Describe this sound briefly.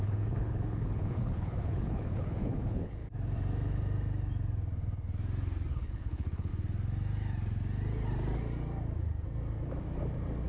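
Motorcycle engine running steadily under way, with wind rushing over the microphone on the moving bike.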